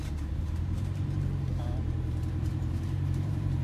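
ADL Enviro 400H hybrid double-decker bus drivetrain heard from inside the cabin while the bus drives: a steady low drone that gets louder about a third of a second in and then holds.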